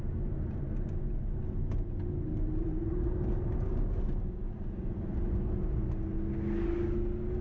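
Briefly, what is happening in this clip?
Audi R8's V10 engine heard from inside the cabin while driving on track, a steady engine note over low rumble.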